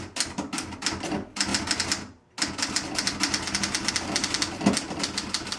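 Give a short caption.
Fast typing on a 1960 Olympia SG-1 standard manual typewriter: a rapid, continuous clatter of keystrokes with a few short pauses.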